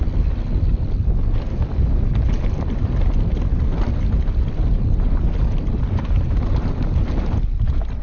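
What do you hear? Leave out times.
Steady wind noise on an action camera's microphone over a mountain bike riding fast down a loose, rocky trail, with the tyres crunching over stones and many small rattles and knocks from the bike throughout.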